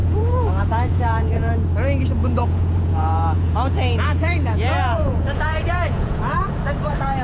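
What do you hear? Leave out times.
Steady low drone of a boat's engine under way, with voices over it throughout.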